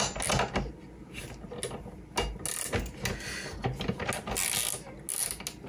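Socket ratchet wrench clicking in short, uneven runs as its handle is swung back and forth. It is turning the screw of a sight pusher, pressing a new rear night sight into a 1911 slide's dovetail.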